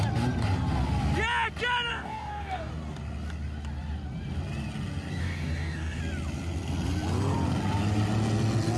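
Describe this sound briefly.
Engines of small stock-class derby cars revving up and down over and over as the cars push and ram in the arena, with crowd voices throughout.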